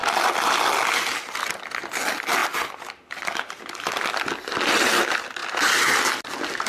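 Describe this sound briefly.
Paper mailing bag being torn open and crumpled by hand, in irregular rustling bursts.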